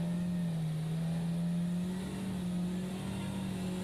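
A motorboat's engine running steadily under way: a loud, even drone that holds nearly the same pitch throughout.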